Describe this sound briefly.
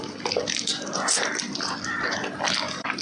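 Biting and chewing crisp fried fish eaten by hand, with crunches and sharp mouth clicks.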